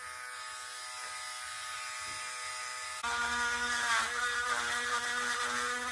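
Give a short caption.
Cheap Harbor Freight mini rotary tool switched on, running with a steady high whine.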